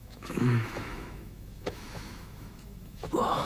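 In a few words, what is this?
breathing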